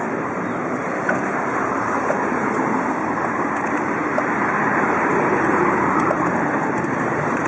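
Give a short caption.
Wind buffeting the microphone of a camera on a moving bicycle, a steady rushing noise, with city street traffic underneath and a few small clicks.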